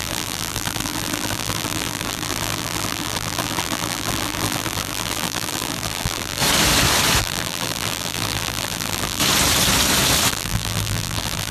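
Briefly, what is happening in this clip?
Steady rain falling, a constant even hiss.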